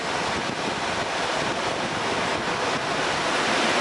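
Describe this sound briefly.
Rush of wind on the microphone from an open window of a moving passenger train, over the steady running noise of the train on the rails.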